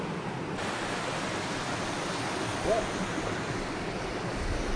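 Steady rush of whitewater in the McKenzie River, growing louder and brighter about a second in. There is a brief chirp about three seconds in and a low thump near the end.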